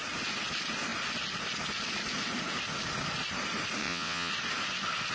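Steady rush of wind and road noise picked up by a camera on a moving vehicle, with a low engine hum underneath.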